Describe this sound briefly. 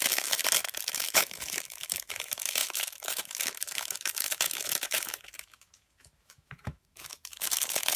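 Plastic wrapping on a trading-card pack being torn open and crinkled by hand.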